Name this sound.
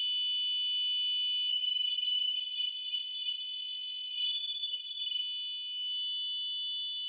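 fire alarm horn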